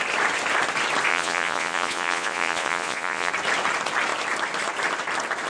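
Audience applauding: dense, steady clapping from a roomful of people, thinning slightly near the end.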